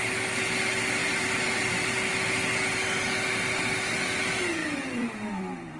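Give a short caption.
BKM 4 clarinet reed profiling machine running while it cuts a reed blank: a loud, steady motor hum and whine over a wide hiss, starting at once and holding even.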